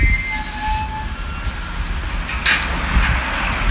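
A steady low rumble of a heavy vehicle or engine, with a short hiss nearly three seconds in.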